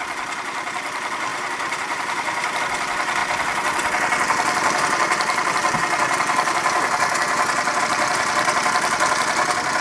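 Linemar Atomic Reactor toy steam engine running under steam: a fast, even mechanical chatter from the small engine and its flywheel drive, running smoothly. It grows louder over the first few seconds, then holds steady.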